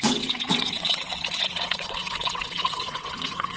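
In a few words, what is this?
water pouring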